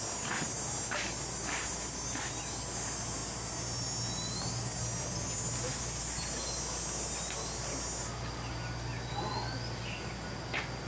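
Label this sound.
insects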